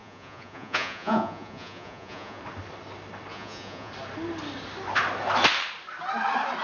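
Whip cracking: one sharp crack about a second in, then two more in quick succession around five seconds in.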